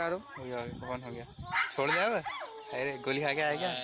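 People's voices talking and calling out, with a long rising-and-falling exclamation about one and a half seconds in.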